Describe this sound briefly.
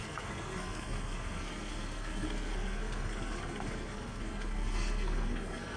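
A Traxxas TRX-6 6x6 RC crawler's electric motor and drivetrain working as it climbs rock, over a steady stream of running water.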